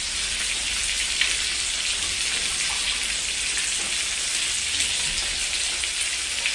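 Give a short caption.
Chicken pieces frying in oil in a frying pan, a steady sizzle throughout.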